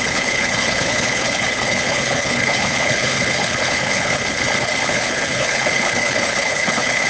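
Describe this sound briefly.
Milling machine spindle running.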